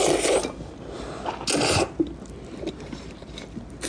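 A child slurping up a mouthful of noodles with chopsticks: a long slurp at the start, a shorter one a little under two seconds in, then quieter mouth sounds.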